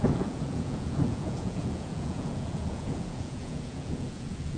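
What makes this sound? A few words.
thunder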